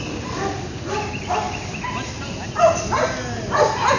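A dog barking several times, the loudest barks coming in the second half.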